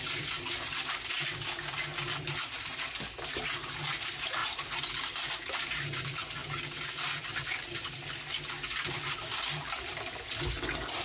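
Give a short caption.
Kitchen tap running into a stainless steel sink while dishes are rinsed under it: steady splashing water.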